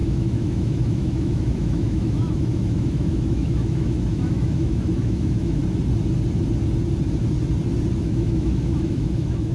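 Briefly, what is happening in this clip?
Steady cabin noise inside a Boeing 777-200LR descending on approach: engine and airflow noise, heaviest in the low range.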